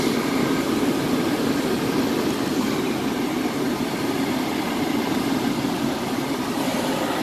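RV propane furnace's blower running steadily on a call for heat from jumpered thermostat wires, a continuous fan hum with no ignition, as the board shows a fault.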